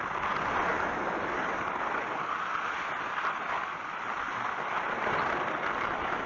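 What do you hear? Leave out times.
Skis sliding over wet snow on a downhill run.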